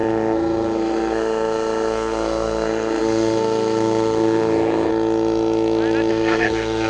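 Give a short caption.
Portable fire pump's engine running at high revs and pumping water through the hoses.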